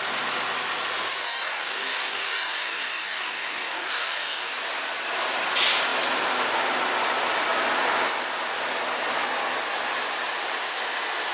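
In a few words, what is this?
train horn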